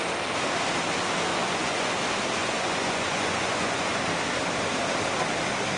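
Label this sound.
noise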